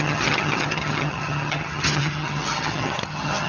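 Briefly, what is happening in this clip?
Water from a garden hose running through a metal pipe nozzle into a vehicle's radiator filler neck: a steady rushing, with a few light clicks and knocks.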